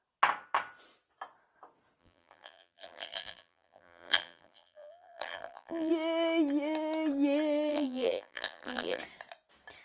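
A metal spoon clinks and scrapes against a glass bowl and glassware while whipped dalgona coffee mixture (instant coffee, sugar and water) is stirred. In the second half a voice-like hum is held for a couple of seconds and is the loudest sound.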